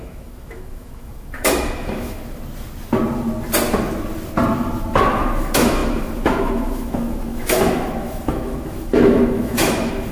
Montreal: Tour de l'Horloge - Tour de l'Horloge
equipment used: Edirol R-09
Tour de l'Horloge clock tower and ascending stairs
6 June 2008